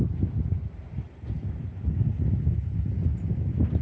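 Wind buffeting the microphone: an uneven low rumble that eases briefly about a second in.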